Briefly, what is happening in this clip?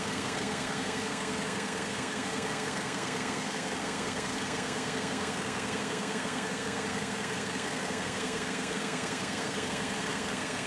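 High-speed braiding machines for shoelace and rope running steadily: an even mechanical din with a steady whine, with no starts or stops.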